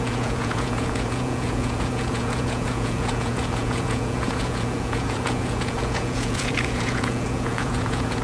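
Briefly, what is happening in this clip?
Eastern cottontail rabbit chewing rolled oats: faint, soft crunching and ticks over a steady low mechanical hum.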